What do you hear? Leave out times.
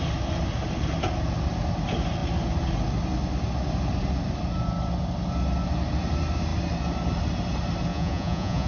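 Heavy diesel earthmoving machinery running steadily under work.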